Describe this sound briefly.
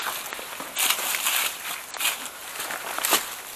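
Footsteps through dense, dry brush, with bare branches and twigs rustling, scraping and snapping as they are pushed aside, in irregular bursts and a few sharp cracks.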